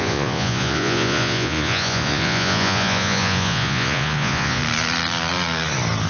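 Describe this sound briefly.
Several motocross bikes racing on a dirt track, their engines revving hard and dropping off. The pitch rises and falls with each burst of throttle and each gear change.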